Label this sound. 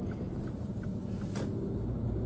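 car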